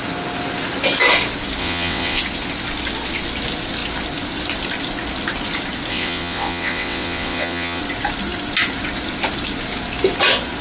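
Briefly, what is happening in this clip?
Fish head deep-frying in oil in a wok: a steady sizzle with scattered sharp clinks of a metal ladle and strainer.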